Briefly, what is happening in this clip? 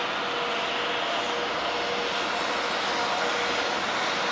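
Electric freight locomotive hauling a container train past, a steady rumble of rolling wagons with a faint steady hum, slowly growing louder.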